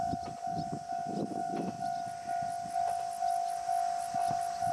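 Japanese railway level-crossing alarm bell ringing steadily, about two strikes a second, each a clear tone that fades before the next: the warning that a train is approaching. A gusty low rumble runs underneath.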